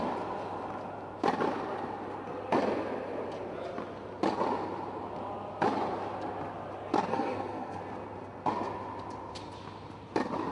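Tennis balls struck back and forth in a baseline rally on an indoor hard court: sharp racket pops about every second and a half, each ringing on in the hall's echo.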